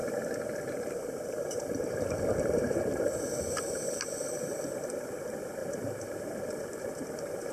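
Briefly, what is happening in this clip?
Muffled underwater wash through a camera housing, with a scuba diver's regulator breathing.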